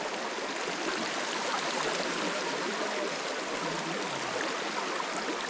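Shallow river water running steadily, growing a little louder, with small splashes from a person wading knee-deep through it.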